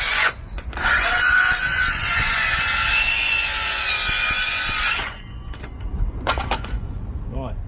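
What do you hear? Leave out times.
DeWalt cordless circular saw cutting through a thick, fresh, still-wet softwood garden sleeper, the motor struggling on a battery that needs changing.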